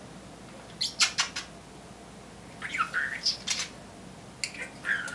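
Budgerigar talking in a tiny, high, buzzy voice, mimicking phrases that read as "are you a bird? ... good bird". It comes in three short bursts, the first a few sharp clicks about a second in.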